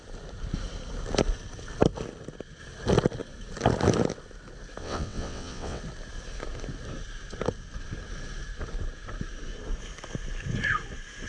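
Hobie Cat 16 catamaran hull slicing through the water at speed: a steady rush of water with several sharp splashes of spray and waves slapping the hull, mostly in the first half, and wind on the microphone.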